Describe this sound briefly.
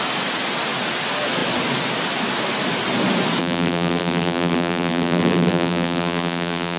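Heavy rain falling on a flooded street, a steady hiss.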